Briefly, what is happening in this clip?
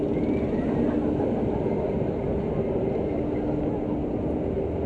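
Fabbri drop tower ride in motion: a steady mechanical rumble from the ride's chain-driven gondola as it climbs, drops and returns, with riders' voices calling out over it.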